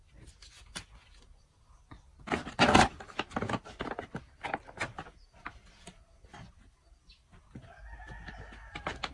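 A rooster crowing once near the end, among scattered clicks and knocks, with a louder short clatter about three seconds in.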